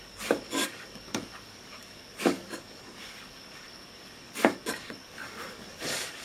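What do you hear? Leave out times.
Kitchen knife cutting through eggplant onto a wooden cutting board: a run of separate sharp knocks, some close in pairs.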